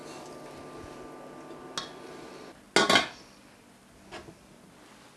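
A glass lid clatters onto a stainless steel pot about two and a half seconds in, just as a steady hum stops. Near the end come two short high beeps from the induction cooktop's touch controls.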